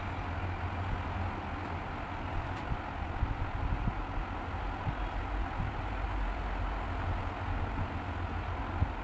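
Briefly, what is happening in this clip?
Steady low rumble and hiss of background noise, like a distant engine or a running fan, with occasional faint ticks.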